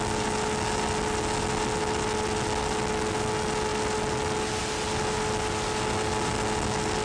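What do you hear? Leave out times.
Electric motor and propeller of an FPV model plane, heard from on board: a steady pitched drone over rushing wind noise.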